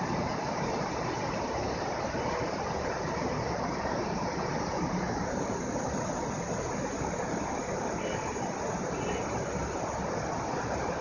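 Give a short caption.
Heavy monsoon rain falling as a steady, even rush of noise.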